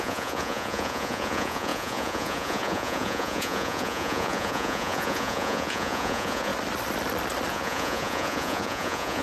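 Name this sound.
rain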